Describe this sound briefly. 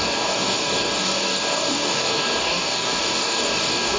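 TIG welding arc from a Furius Flex 121 inverter welder in lift-arc mode, burning on stainless steel plate: a steady, even hiss with several faint steady tones through it.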